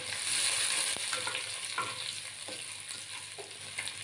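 Green chillies sizzling in hot sesame oil in a clay pot, stirred with a wooden spatula that knocks and scrapes against the pot every second or so. The sizzle is loudest about a second in and then eases a little.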